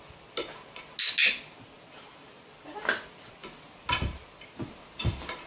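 A golden retriever stepping on and off a wobble board and rocking it, with scattered taps as the paws land on the board. The loudest sounds are two quick pairs of sharp clacks, about a second in and again near the end. Two dull thumps in the middle are the board tipping against the floor.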